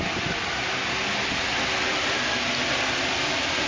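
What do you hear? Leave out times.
Rubber-tyred Paris Métro Line 1 train running through a tunnel, heard from inside the driver's cab: a steady rushing running noise.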